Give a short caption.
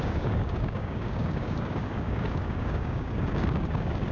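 Steady rumble of wind and tyre noise from a car driving at highway speed, with wind buffeting the microphone.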